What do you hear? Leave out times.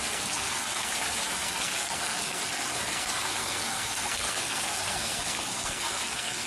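Small garden waterfall: water trickling and splashing steadily down over rocks.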